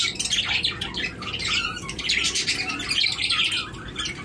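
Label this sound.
parakeet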